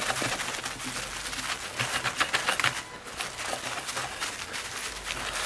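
A cloth rag rubbed briskly back and forth over the aluminium cover of a Kirby vacuum cleaner, buffing off metal polish. The rubbing sounds scratchy and uneven.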